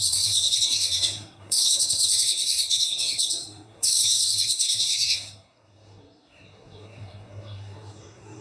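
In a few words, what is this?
songbird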